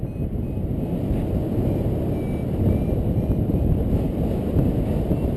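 Wind rushing and buffeting over the microphone of a paraglider in flight, loud and steady. Under it, faint short beeps from a variometer creep slowly higher in pitch near the end, the vario's signal that the glider is climbing.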